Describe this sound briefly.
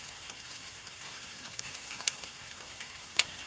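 Wood and brush campfire crackling.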